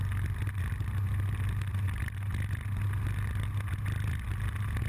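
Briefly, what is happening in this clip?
Yamaha FJR1300 sport-touring motorcycle's inline-four engine running at road speed under heavy wind rush, heard through a camera on the front fairing, with a steady low rumble and a constant clicking and rattling from the loosely mounted camera.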